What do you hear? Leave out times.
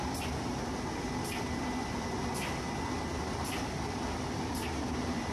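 Steady running noise of an Emme Elle LBAS high-gloss polishing machine for flat panels, with a faint high whine.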